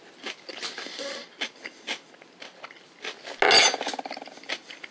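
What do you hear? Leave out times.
A person chewing a mouthful of jerk chicken salad with crisp vegetables: soft irregular crunching and mouth clicks.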